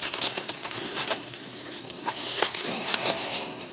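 Clear plastic packaging bag crinkling and crackling as it is handled and pulled off a vacuum part, dense at first and thinning out toward the end.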